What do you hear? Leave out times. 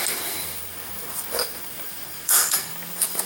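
Cheap canister camp stove (a knockoff of the Pocket Rocket) being fitted and lit: a few sharp clicks and light knocks as it is handled.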